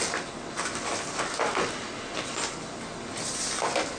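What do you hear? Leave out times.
Small sculpted pieces handled and shifted about on a cluttered worktable.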